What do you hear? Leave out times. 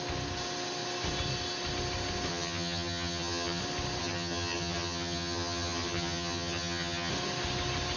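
Foredom flex-shaft rotary tool running with a carbide burr grinding into white cedar, over the steady drone of a dust-collector vacuum; the motors hum steadily while the cutting rasps unevenly underneath.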